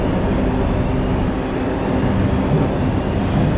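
Road traffic: a steady low rumble and hum of motor vehicle engines close by.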